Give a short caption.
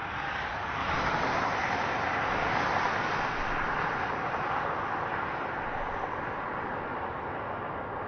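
Road traffic passing: the tyre and engine noise of a car fades as it drives off.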